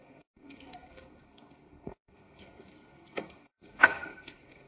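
Utensils knocking on cookware as paneer masala is spooned onto rice in a nonstick pan: a few light taps, then a sharp metallic clank with a short ring about four seconds in.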